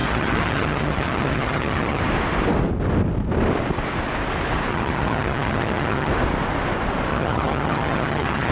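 Steady loud wind rush over a helmet-mounted camera's microphone on a motorcycle at road speed, with a brief dulling of the hiss about two and a half seconds in.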